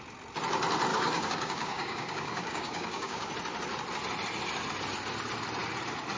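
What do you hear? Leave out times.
Fiat 480 tractor's three-cylinder diesel engine running steadily under load while driving a front-mounted wheat reaper.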